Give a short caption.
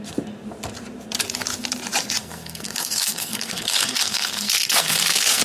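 Foil wrapper of a 2012 Topps Series 2 baseball card pack crinkling and tearing as it is opened.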